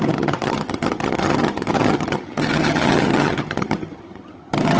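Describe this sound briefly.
Aerial fireworks display: a continuous barrage of bangs and crackling shell bursts.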